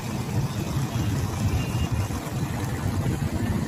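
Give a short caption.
Outdoor seaside ambience: a low, uneven rumble, with faint voices of people in the background.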